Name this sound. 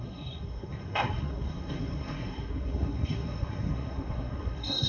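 car horn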